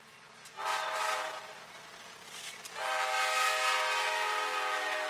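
Diesel locomotive air horn on the lead unit, a GE AC6000CW, sounding a short blast about half a second in and then a long blast from about halfway, over the rumble of the passing six-locomotive freight train.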